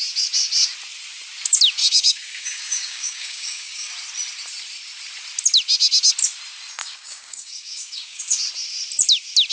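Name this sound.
songbird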